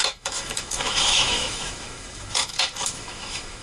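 A Stampin' Up! Word Window paper punch cutting through cardstock, each press giving a sharp click: one just after the start and two close together about two and a half seconds in.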